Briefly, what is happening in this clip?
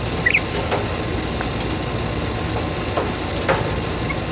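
Quail pecking in a wire cage: a few scattered sharp taps and clicks.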